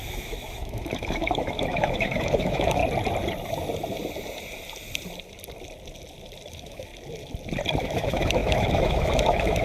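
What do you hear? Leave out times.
Scuba diver breathing underwater through a regulator.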